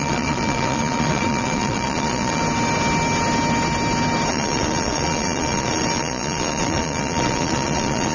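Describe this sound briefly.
Steady roar of aircraft engines and rushing air in flight, as heard aboard an MC-130J Commando II turboprop tanker, with a steady high-pitched whine over it. The sound holds even with no change.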